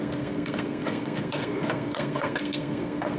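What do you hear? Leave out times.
Small Phillips screwdriver loosening the screws of a Dell Inspiron 1525 laptop's plastic bottom cover: irregular light clicks and taps as the driver tip seats and turns the screws.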